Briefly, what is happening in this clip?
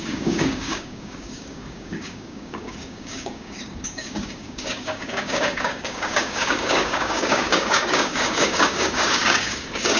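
Kitchenware being handled and wrapped for packing.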